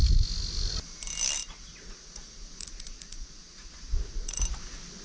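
Short bursts of high metallic clicking, three times about a second and a half apart, from a Shimano Vanquish spinning reel being handled as a lure is worked. Dull handling thumps come at the start, and a steady insect trill stops about half a second in.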